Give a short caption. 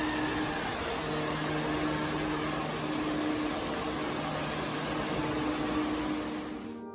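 Yokohama Municipal Subway Green Line linear-motor train pulling into an underground station and braking.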